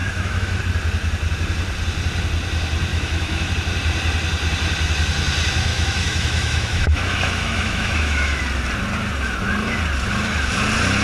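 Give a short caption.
ATV engine running on a trail ride.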